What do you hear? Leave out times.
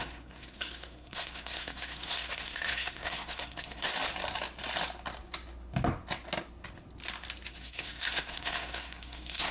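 Foil wrappers of 2019 Bowman Draft jumbo packs being torn open and crinkled by hand, in uneven rustling spells.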